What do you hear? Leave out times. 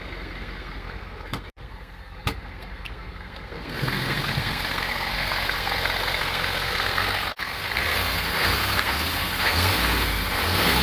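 Ford 7.3 IDI turbo-diesel V8 running through a straight-piped 2.5-inch turbo exhaust with no muffler, with a throaty, whooshing note. It runs steadily.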